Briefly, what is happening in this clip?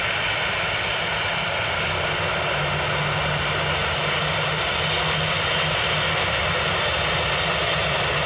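Boeing 737-700's CFM56-7B turbofan engines running as the airliner taxies close by: a steady jet whine over a low rumble that grows gradually louder.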